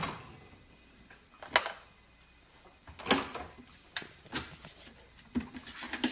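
A husky puppy climbing into an open refrigerator onto its bottom shelf: a string of short knocks, clicks and rustles from paws and claws on the plastic and glass shelving and the fridge door.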